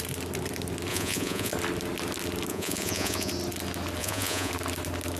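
Wood campfire crackling with frequent sharp pops, along with the soft rip of feathers being plucked from a grouse.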